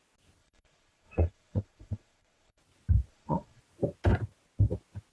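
Scattered clicks and taps from a computer keyboard and mouse, about a dozen irregular strokes starting about a second in.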